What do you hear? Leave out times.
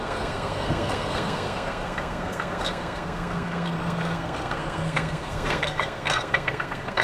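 Street traffic with a large vehicle passing.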